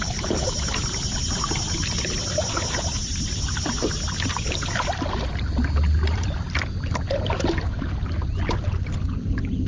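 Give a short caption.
Kayak being paddled: irregular splashes and drips as the paddle dips and lifts, with water lapping at the hull.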